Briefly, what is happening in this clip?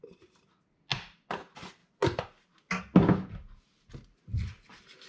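Spices being added to a pan of tomato sauce: a series of sharp clicks and knocks from spice jars and lids.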